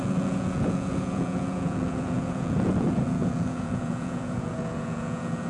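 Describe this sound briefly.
Snowmobile engine running steadily under way on a packed snow trail.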